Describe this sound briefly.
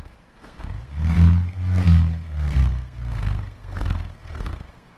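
Large Māori purerehua (bullroarer), a rimu-wood blade on nylon cord whirled from a long wooden handle, giving a low, buzzing drone.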